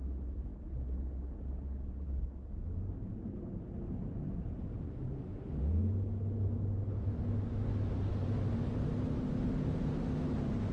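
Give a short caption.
A bass boat's outboard motor idles low.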